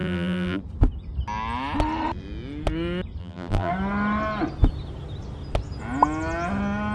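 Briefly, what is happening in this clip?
Cattle mooing, about six calls in a row, some rising in pitch, with a few light clicking knocks in between.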